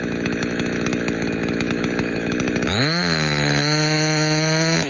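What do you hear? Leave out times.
Two-stroke chainsaw bucking a sweet gum log. Long stretches of steady running under load in the cut alternate with revs to full throttle and quick throttle blips between cuts. After each rev the pitch falls back.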